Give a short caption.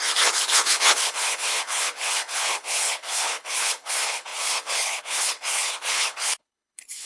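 Brush scrubbing an old steel chopper blade with fast back-and-forth strokes. It comes in several short bursts broken by sudden silences.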